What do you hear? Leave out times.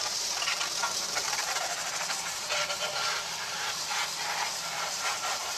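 Water spraying hard into the metal smoker chamber, a steady hiss with splattering, rinsing out the oven cleaner.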